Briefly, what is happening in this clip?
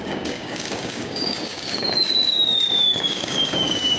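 New Year's Eve fireworks across a city: a continuous crackle of distant firecrackers and bangs, with whistling fireworks whose whistles fall in pitch.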